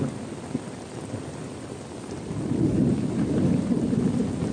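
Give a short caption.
Steady rain with three rolls of thunder.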